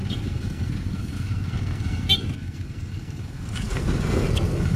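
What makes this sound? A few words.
heavy machinery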